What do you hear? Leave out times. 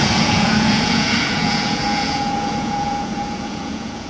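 Airplane engines passing close by.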